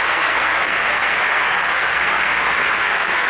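A large audience applauding, steady dense clapping without a break.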